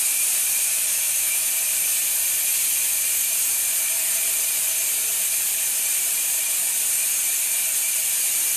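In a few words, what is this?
band saw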